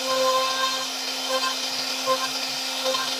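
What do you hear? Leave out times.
CNC router spindle carving a relief pattern into a wooden panel: a steady spindle whine over the hiss of the bit cutting wood.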